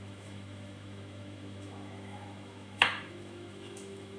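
A kitchen knife knocking once on a wooden cutting board about three seconds in while a chewy boiled chicken meatball is cut, over a faint steady hum.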